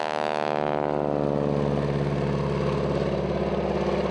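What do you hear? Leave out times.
de Havilland Canada DHC-2 Beaver's radial engine (Pratt & Whitney R-985 Wasp Junior) and propeller running at takeoff power, growing louder as the aircraft takes off.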